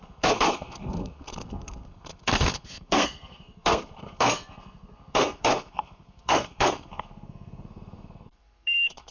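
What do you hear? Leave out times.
Rapid strings of shots from a Grand Power X-Calibur pistol, with steel targets ringing as they are hit. The shots come in quick bursts with short pauses between them.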